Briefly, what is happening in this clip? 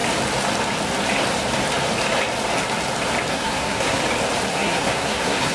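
Steady rain falling on a campervan's roof and windows, heard from inside the van as an even, unbroken patter.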